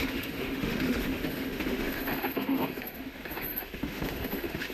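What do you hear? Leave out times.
Mountain bike descending a rough gravel trail: tyres rattling over loose stones and the steady buzz of the rear freehub ratchet while coasting. The buzz and rattle drop out briefly several times.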